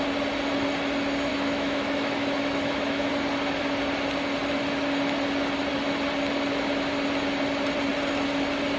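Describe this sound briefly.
TIG welding a steel control arm: the arc and welder give a steady buzz over a hiss, without a break.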